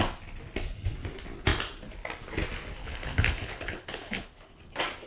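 Cardboard filament box being opened and handled by hand, the spool inside being pulled out: a string of irregular clicks, taps and rustles of cardboard and packaging.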